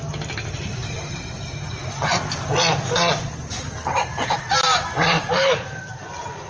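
White domestic geese honking: a run of short honks, three close together about two seconds in, then a quicker string of about five more from about four seconds in.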